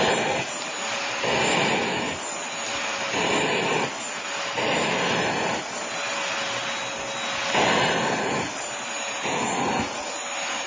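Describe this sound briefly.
Vacuum cleaner running with its hose nozzle drawn over a cat's fur for grooming.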